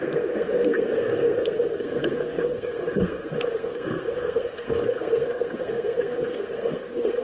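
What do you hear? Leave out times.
Muffled underwater water noise picked up by an action camera held underwater: a steady low sloshing and gurgling, with scattered small knocks and clicks.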